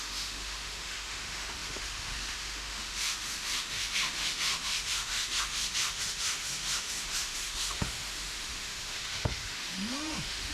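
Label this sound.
scrubbing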